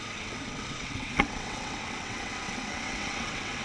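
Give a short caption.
ATV engine running at trail-riding speed, its pitch wavering a little with the throttle. A few sharp knocks come through it.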